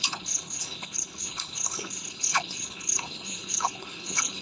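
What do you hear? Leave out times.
Close-up eating sounds: chewing and crunching of boiled pork and raw leafy greens.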